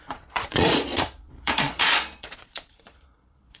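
A metal tin of Derwent Graphitint pencils being handled: two pairs of short clatters and scrapes, about a second and two seconds in, then a few light clicks.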